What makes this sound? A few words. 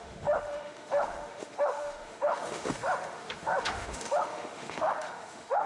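dog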